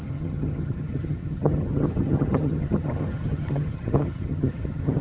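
Wind buffeting the microphone: an irregular low rumble with gusts swelling and dropping.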